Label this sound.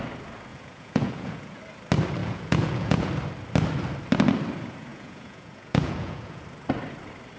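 fireworks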